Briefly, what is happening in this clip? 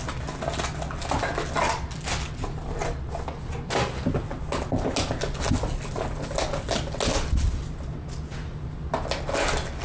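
Hands opening a box of trading-card packs and handling the packs inside: irregular rustling and crinkling of wrappers, with light taps and knocks of cardboard and packs on a table.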